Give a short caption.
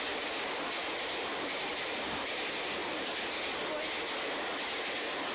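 Diesel-hauled express train running through the station at speed without stopping.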